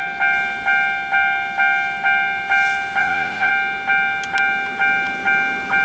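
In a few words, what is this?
level crossing bell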